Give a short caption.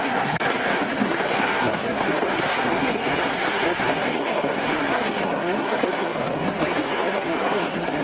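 Shantui DH17 crawler bulldozer working under load as it pushes rock and soil: loud steady diesel running with the steel tracks clanking and a faint squeal.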